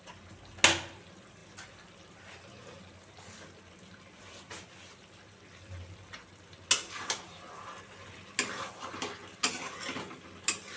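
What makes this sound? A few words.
spatula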